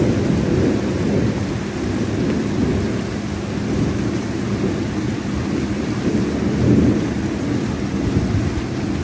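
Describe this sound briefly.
Steady rain falling on wet pavement.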